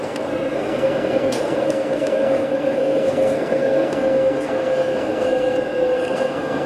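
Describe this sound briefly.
Alstom Citadis tram heard from inside the cab as it runs along: a steady motor whine that drifts slowly lower over the rolling noise, with scattered clicks.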